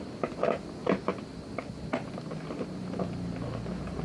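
A hand screwdriver turning out the screw that fixes a diecast model car to its box's mounting plate. It gives about six sharp clicks in the first two seconds, then goes quiet apart from faint scraping.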